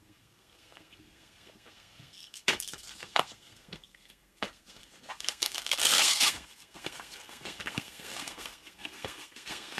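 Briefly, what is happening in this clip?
Gear being handled and clothing put on: scattered clicks and knocks of objects picked up and set down, with fabric rustling.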